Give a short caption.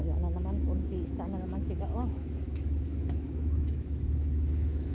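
Steady low rumble of wind buffeting a phone's microphone outdoors, with frequent faint crackling clicks.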